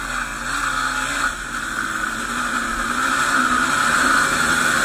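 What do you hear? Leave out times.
Yamaha WR250R's single-cylinder four-stroke engine running under way.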